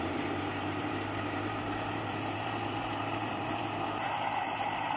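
Countertop electric blender running steadily at full speed, churning a thick, cooled strawberry custard mixture to make it smooth. The tone shifts slightly about four seconds in.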